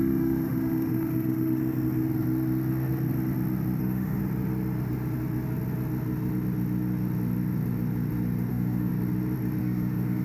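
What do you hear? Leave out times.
Quicksilver ultralight aircraft engine running steadily at an even speed.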